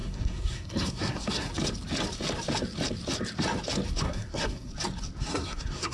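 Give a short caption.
Hand-handling noise from fitting wiring behind a Mercedes W123 front turn signal housing.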